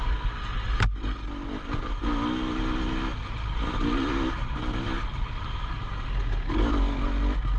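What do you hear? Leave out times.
Dirt bike engine revving up and down in repeated bursts with short breaks off the throttle as the bike is ridden off-road, over a constant low rumble of wind on the microphone.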